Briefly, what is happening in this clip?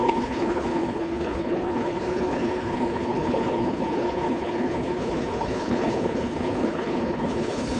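SBB IC 2000 double-deck passenger coaches rolling slowly through station points and curves: a steady rumble with wheel squeal.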